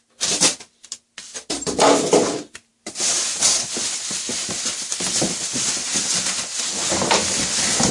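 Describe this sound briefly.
Unboxing noise of a microwave oven's packing.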